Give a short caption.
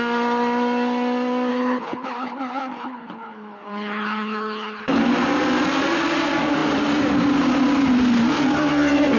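Sports prototype race cars passing at full throttle, their high-revving engines rising and dropping in pitch with gear changes.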